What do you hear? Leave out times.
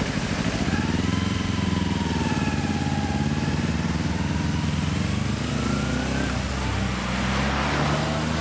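Motorcycle engines idling steadily, one of them a Kawasaki Ninja 250R parallel twin with an r's gear Wyvern aftermarket exhaust.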